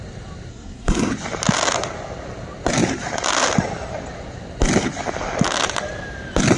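Brothers 'Riding Shotgun' 25-shot fireworks cake firing shot after shot, about one every two seconds. Each shot gives a sharp low thump as the shell leaves its tube, then a crackling, hissing break about half a second later.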